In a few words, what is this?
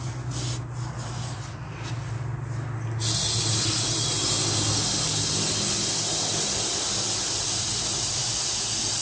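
air hiss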